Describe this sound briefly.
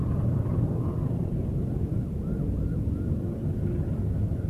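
Passenger train coaches rolling past, a steady low rumble of wheels on rail that slowly fades.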